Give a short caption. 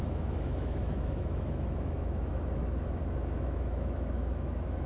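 Sherp ATV's diesel engine running steadily as the vehicle drives across lake ice, a deep, even drone with a rushing noise over it.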